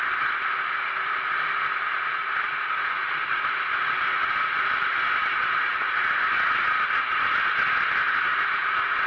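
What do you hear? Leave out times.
Onboard sound of a Sodi RT8 390cc four-stroke racing kart at speed: a steady engine drone mixed with a hiss of wind and tyre noise.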